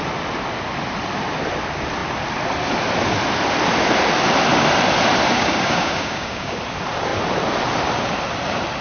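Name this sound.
ocean waves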